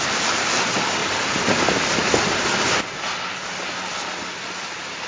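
Hurricane wind and rain as a steady rushing noise, with wind buffeting the microphone and a few faint knocks; about two and a half seconds in it drops suddenly to a quieter rush.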